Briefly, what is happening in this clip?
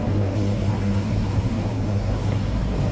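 A steady low mechanical hum that holds at one pitch without change.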